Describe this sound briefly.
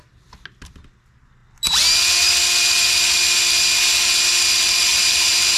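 A cordless drill spins the flywheel of an M18 model engine to crank it over, in three runs of a steady high whine.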